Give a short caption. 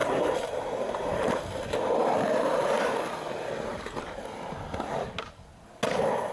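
Skateboard wheels rolling over rough concrete in a skatepark bowl, with repeated clacks and knocks from the board.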